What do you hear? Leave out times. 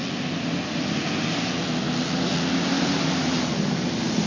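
Dirt-bike engines racing around a flat-track dirt oval, revving continuously. The sound swells.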